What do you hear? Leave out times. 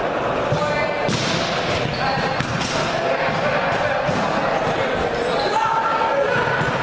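Volleyball game sounds in an echoing gymnasium: ongoing chatter and calls from players and spectators, with the ball being struck and hitting the floor.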